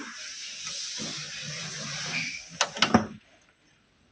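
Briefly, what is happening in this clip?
Plastic cable connectors being pulled off a Toshiba e-Studio 2021AC copier's circuit boards, with the wiring harness handled against the sheet-metal frame: irregular sharp clicks, snaps and small knocks with short quiet gaps between them.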